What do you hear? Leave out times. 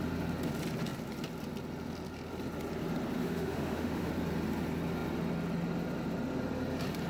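John Deere 445 garden tractor's V-twin engine running steadily under load while the mower deck blades cut wet, tall grass.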